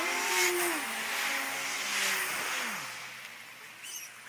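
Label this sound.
car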